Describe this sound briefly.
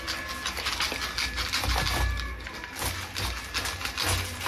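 Knife cutting into a whole pineapple.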